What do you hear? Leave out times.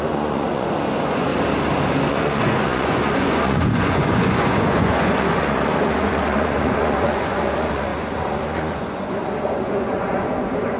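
Class 319 electric multiple unit running over the junction, its wheels rumbling on the rails.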